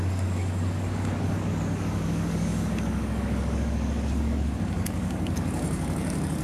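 Motor vehicle engine running with a steady low hum; one of its low tones drops out about four and a half seconds in.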